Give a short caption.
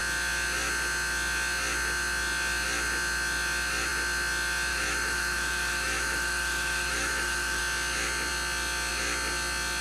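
Mercedes W124 Brose window regulator motor running on the bench, driving its large plastic gear. It gives a faint steady hum.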